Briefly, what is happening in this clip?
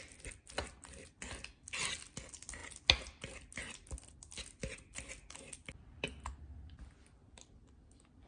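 Metal fork mashing banana and soft butter in a wooden bowl: irregular taps and scrapes of the tines on the wood, with soft squishing.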